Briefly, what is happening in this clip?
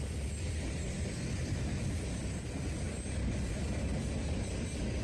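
Loaded coal-coke hopper cars of a freight train rolling past close by: a steady, loud rumble of steel wheels on rail, with thin high squealing from the wheels over it.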